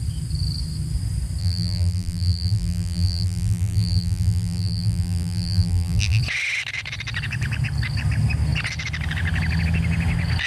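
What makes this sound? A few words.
kingfisher chick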